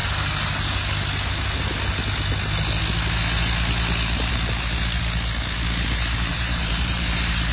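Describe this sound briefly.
An engine running steadily at a constant speed.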